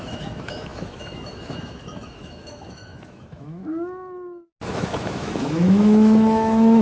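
Cattle mooing twice: a short, higher moo about three and a half seconds in that rises in pitch and cuts off suddenly, then a longer, louder, deeper moo about five and a half seconds in that rises and then holds steady for over a second.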